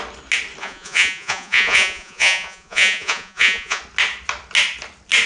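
Sharp clicks repeating evenly, about one and a half to two a second, with fainter ticks between: a screwdriver turning the adjusting screw on an exhaust fan housing's mounting clip.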